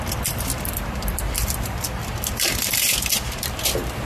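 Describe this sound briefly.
Metal hand tools and parts clinking, knocking and scraping in two busy runs of sharp clicks.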